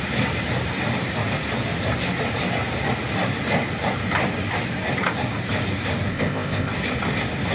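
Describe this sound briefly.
Steam-hauled passenger coaches rolling past, a low rumble with the wheels clicking over the rail joints.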